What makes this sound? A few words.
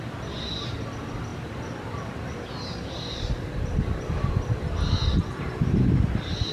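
animal calls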